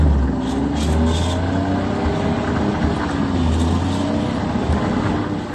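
Snowmobile engine running under way, its pitch rising and falling gently as the throttle varies.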